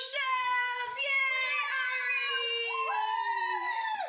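A young girl's voice holding one long sung note that sinks slowly in pitch, with a second, higher child's voice joining in near the end.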